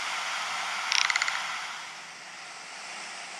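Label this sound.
ptarmigan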